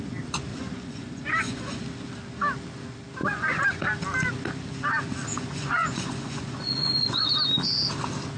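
A flock of geese honking overhead, repeated short calls through the whole stretch. A few sharp clicks come close together about three and a half seconds in.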